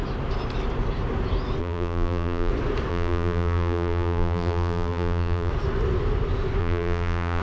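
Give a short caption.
Riding noise on a GoPro microphone mounted on a moving bicycle: a steady low rumble of wind and rolling tyres, with a steady hum running through it.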